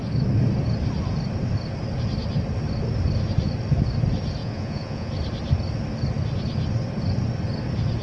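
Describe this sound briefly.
Night insects chirping in a steady, high, rhythmic chorus.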